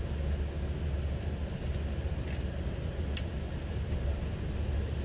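Steady low rumble of engine and road noise inside a moving tour bus, with one sharp click about three and a half seconds in.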